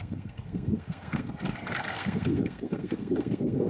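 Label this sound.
branches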